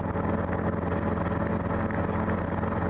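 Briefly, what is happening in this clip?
Calidus gyroplane's flat-four engine and pusher propeller running steadily, heard inside the enclosed cockpit.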